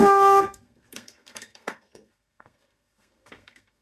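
New electric car horn, powered straight from jumper-lead clips, sounding one short blast of about two-thirds of a second: a bench test that it still works after being opened up. Light clicks and knocks follow as the clips and horn are handled.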